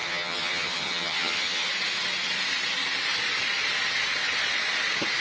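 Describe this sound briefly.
Sawmill machinery running steadily: a constant loud rushing hiss with faint, even hum tones underneath, without pauses or changes in pitch.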